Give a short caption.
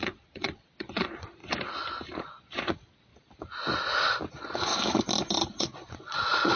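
Plastic Dragon Ball shift knob being screwed by hand onto a car's threaded shift lever: scraping and rubbing with scattered sharp clicks.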